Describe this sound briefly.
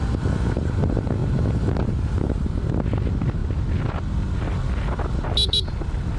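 Motorcycle riding along with its engine running under heavy wind buffeting on the microphone.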